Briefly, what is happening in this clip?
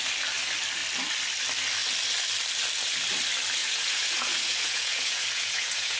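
Crushed false daisy and holy basil leaves and their juice frying in hot oil in a pan: a sizzle that grows steadily louder as the oil heats.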